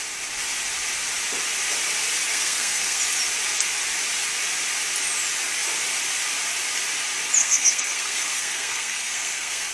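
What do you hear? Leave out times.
Wind blowing through garden trees and shrubs.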